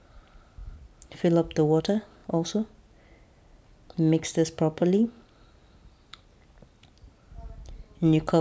Kinderbetreuung of AfricanTide - Chinelos goat-meat pepper soup...
...you wanted to know the secrets of the entire recipe ...?